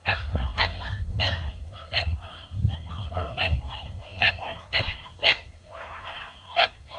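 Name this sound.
dog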